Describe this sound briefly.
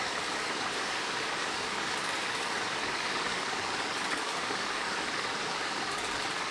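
Steady, even hiss of background noise, with no distinct calls or knocks standing out.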